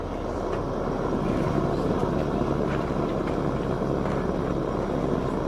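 Gas burner under a hot air engine being lit and burning with a steady rushing noise that grows a little louder about a second in, with a few faint clicks.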